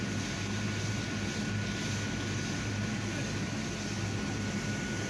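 High-pressure water jet hissing steadily from a hose nozzle onto wet paving, over the constant drone of the drain-jetting machine's engine and pump.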